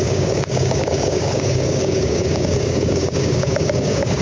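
A motor vehicle's engine running steadily while travelling along a rain-soaked road, under loud wind noise on the microphone.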